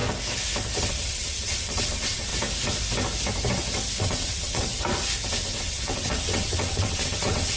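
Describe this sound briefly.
Breakfast sausage sizzling as it browns in a skillet, with irregular clicks and scrapes as a meat chopper breaks it up against the pan.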